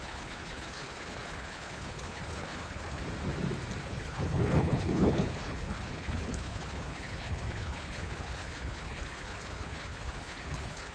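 Steady rain with a few faint drips, and a low roll of thunder that swells about three seconds in, peaks near the middle and fades away.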